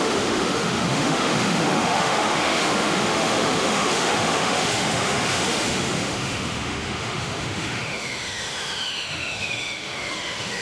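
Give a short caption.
AV-8B Harrier's Rolls-Royce Pegasus turbofan running with a loud, rushing jet roar.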